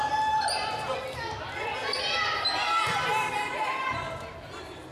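Volleyball rally in a gymnasium: several raised young voices call out and cheer over each other, with dull thuds of the ball and one sharp smack of a hit near the end, echoing in the hall.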